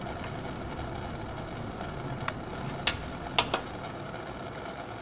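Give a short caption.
A steady low mechanical hum throughout.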